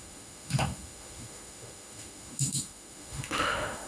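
Computer mouse clicks in a quiet room: one right at the start, one just under a second in, and a quick pair a little past halfway.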